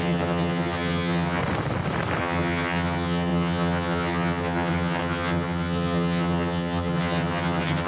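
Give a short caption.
Motorcycle engine running steadily while riding, heard from the bike itself.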